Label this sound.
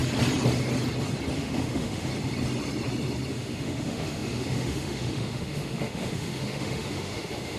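freight train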